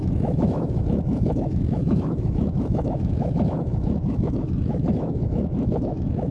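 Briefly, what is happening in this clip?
Creek water flowing and gurgling: a steady low rush with rapid bubbling flickers throughout.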